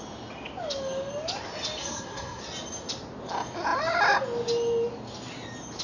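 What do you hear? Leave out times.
Macaws calling in an aviary: several drawn-out, swooping calls.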